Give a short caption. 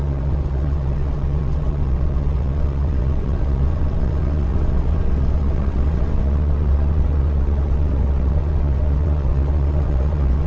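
Trabant 601's air-cooled two-stroke twin-cylinder engine running steadily while the car cruises, heard from inside the cabin.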